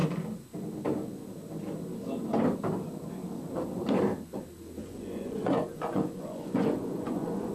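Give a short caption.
Pool balls clacking.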